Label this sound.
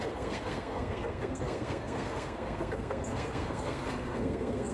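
train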